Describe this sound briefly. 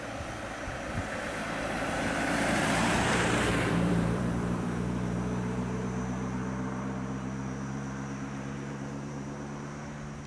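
Motor vehicles driving past on a paved road: two passes, each swelling and fading.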